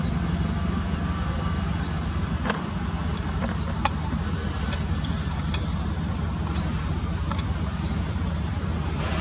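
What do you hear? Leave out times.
Outdoor insect chorus.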